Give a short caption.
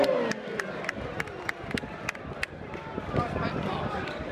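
Football crowd chanting, many voices together in a loud rising and falling shout.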